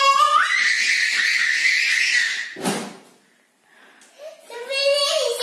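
Young child's high-pitched voice, rising into a long shrill squeal of delight that lasts about two seconds. A brief thud follows a little after two and a half seconds in, then more high-pitched babbling near the end.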